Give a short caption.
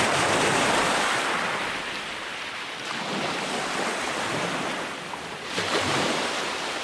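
Sea waves breaking and washing up a beach.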